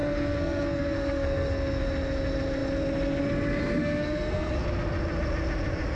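Motor of a 72-volt, 5000-watt electric pit bike whining at a steady pitch while cruising, the pitch drifting up slightly and easing back down, over a low rush of wind and tyre noise on the head-mounted camera's microphone.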